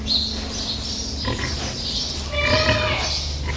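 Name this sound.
pig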